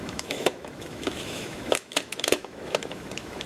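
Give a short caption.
Paper crinkling with scattered light ticks and taps as an infusible ink transfer sheet is smoothed and taped onto a cap.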